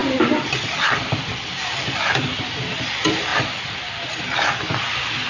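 Eggplant, potato and bean pieces sizzling in oil with spices in a kadhai while a steel spatula stirs and scrapes them against the pan. The steady sizzle is broken by scraping strokes every second or so.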